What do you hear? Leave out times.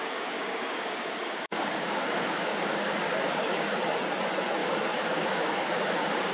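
Steady rush of water jetting from an outlet valve at the base of a dam and crashing onto the rocks below.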